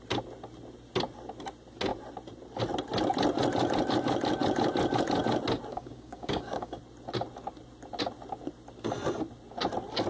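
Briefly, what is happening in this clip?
Baby Lock Ellure Plus embroidery machine stitching out a design.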